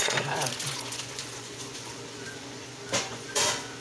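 Dishes and utensils clattering: a quick run of clinks and knocks at the start, then two sharp knocks about three and three-and-a-half seconds in.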